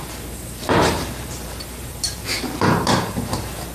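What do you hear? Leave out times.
Cleaver chopping vegetables on a cutting board.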